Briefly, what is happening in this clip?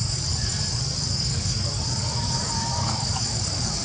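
Insects droning steadily in the trees: a constant high-pitched buzz.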